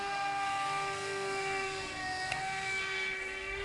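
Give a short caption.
Electric RC helicopter in flight: a steady high whine from its motor and rotor.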